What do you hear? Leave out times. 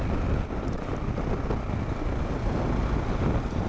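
Steady riding noise from a KTM 690 Enduro R at road speed: wind rushing on the microphone mixed with the bike's single-cylinder engine running steadily.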